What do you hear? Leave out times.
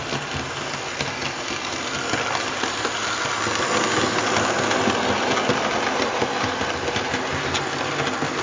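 Märklin H0 E41 electric model locomotive and coaches running on Märklin K-Track: a steady whirr of the motor with the wheels rumbling and rattling on the rails.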